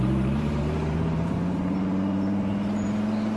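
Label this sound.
car engine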